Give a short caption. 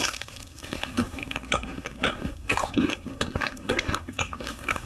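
Close-up crunching and chewing of a croffle topped with honey jelly, crisp cracks coming in quick succession.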